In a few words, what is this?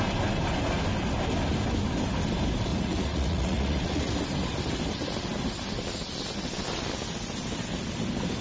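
freight train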